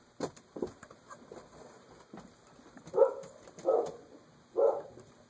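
A dog barking three times, short barks less than a second apart, after a few faint clicks from wire leads being handled.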